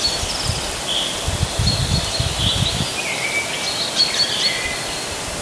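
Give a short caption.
Small songbirds chirping and calling in a spring forest, short high calls with some little glides scattered throughout.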